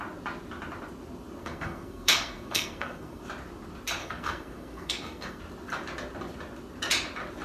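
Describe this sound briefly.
Irregular small plastic clicks and taps as a Mafex Boba Fett action figure's parts are handled and fitted, with a few sharper snaps among them, over a faint steady room hum.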